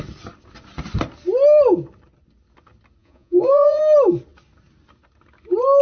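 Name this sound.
woman's voice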